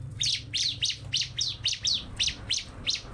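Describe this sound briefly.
Bar-winged prinia (ciblek) singing.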